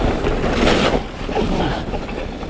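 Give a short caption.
Mountain bike riding along a rocky dirt trail: steady tyre and wind rush over a body-mounted GoPro microphone, broken by frequent clicks and knocks from the bike rattling over stones and roots.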